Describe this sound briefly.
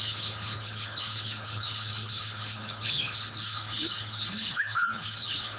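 Many caged parrots chattering and squawking.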